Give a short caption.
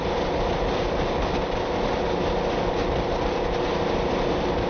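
Detroit Diesel 12V71 two-stroke V12 of a Kenworth W900A running steadily at motorway cruise, hauling a 40 ft container.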